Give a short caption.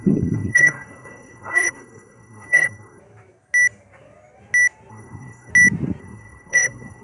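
Workout timer app's countdown.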